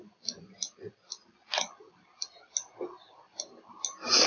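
Computer mouse button clicking: about a dozen light clicks at uneven intervals as short paint strokes are drawn one by one. Near the end comes a brief breathy rush of noise, the loudest sound.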